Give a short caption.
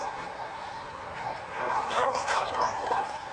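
Dogs barking and yipping in scattered short calls, with brief high bird chirps over them.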